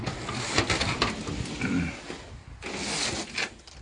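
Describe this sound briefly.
A door being opened and someone stepping through it: irregular rattling, knocks and rustling as the camera is carried in.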